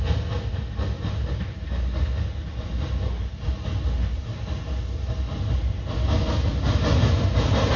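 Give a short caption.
Small Porter narrow-gauge steam locomotive working toward the listener, its exhaust chuffing at a steady, even beat over a low rumble.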